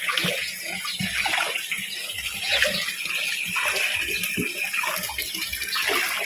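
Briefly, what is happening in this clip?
Running water trickling and splashing steadily in a concrete fish pond as it is being drained.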